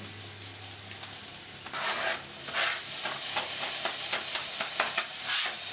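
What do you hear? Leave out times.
Diced vegetables sizzling in oil in a stainless-steel frying pan.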